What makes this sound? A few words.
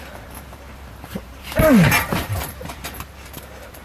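punching bag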